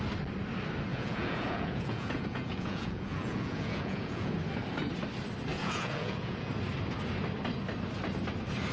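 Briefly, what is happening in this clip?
Freight train cars rolling past with a steady rumble, their wheels clicking over rail joints.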